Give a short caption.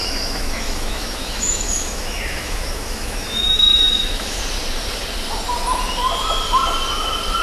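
Several songbirds singing over a steady background hiss.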